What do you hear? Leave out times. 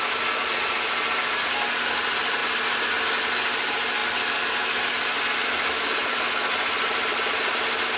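Craftsman Atlas metal lathe running steadily, turning a half-inch square aluminium bar in a four-jaw chuck, with a constant motor and drive whine over a cutting hiss.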